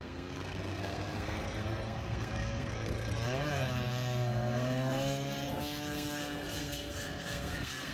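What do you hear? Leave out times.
Vintage two-stroke snowmobile engines launching in a drag race.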